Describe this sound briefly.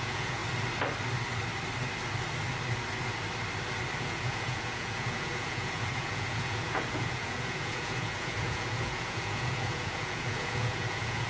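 Steady mechanical hum of a kitchen motor running, with a metal ladle clinking against the soup pot a few times.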